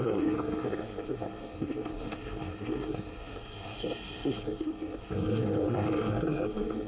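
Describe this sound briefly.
Scuba regulator breathing heard underwater: a short hissing inhale with a high whistle through the regulator.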